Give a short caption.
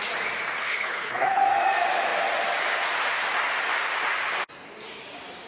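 A loud, echoing din in a table tennis hall with voices in it and the ping of a ball.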